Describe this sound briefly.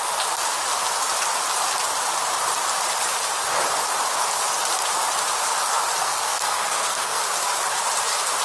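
Steady freezing rain falling: an even hiss of many fine taps, with scattered sharper ticks.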